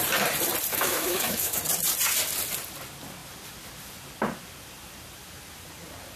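Two bobcat kittens fighting over food, with loud hissing and growling for about three seconds, then a single sharp click about four seconds in.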